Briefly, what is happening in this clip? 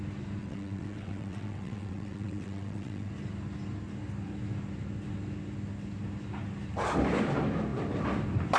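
Steady hum of bowling-alley pinsetter machinery.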